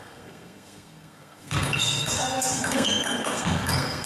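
Table tennis rally: the ball clicks sharply off the bats and table about three times a second, starting about one and a half seconds in after a quieter moment.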